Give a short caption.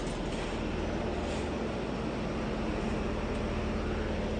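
Asphalt paving machine's diesel engine running steadily with a low drone. A few short clicks sound over it.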